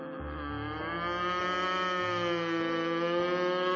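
A girl wailing in one long, drawn-out cry that sounds like a cow's moo, starting about half a second in and wavering slightly in pitch. She is crying in distress.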